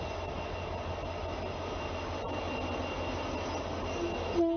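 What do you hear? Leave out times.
Freight train locomotive approaching and passing close.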